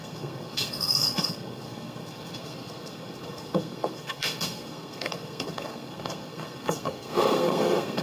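Scattered clicks and taps of computer keyboards and mice in a room, with a short muffled noise near the end.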